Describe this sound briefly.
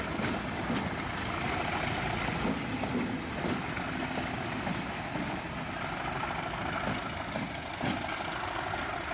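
Diesel-hauled train passing at low speed.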